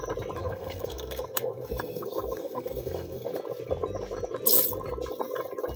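A pot of greens boiling hard, with a steady dense bubbling. A single brief sharp knock or splash stands out near the end.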